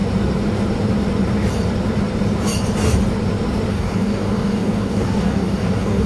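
Steady low machine hum, with faint brief light sounds about one and a half and two and a half seconds in as sauce is squeezed onto a plate.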